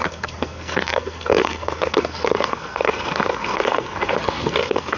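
Goats jostling against the camera: a rapid, irregular run of clicks and scuffs as their fur and mouths brush the microphone, with a few short, low sounds among them.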